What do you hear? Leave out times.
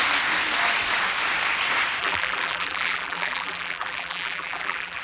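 Audience applauding.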